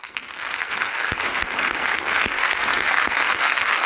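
Studio audience applauding: the clapping swells up from silence over about the first second, then holds steady.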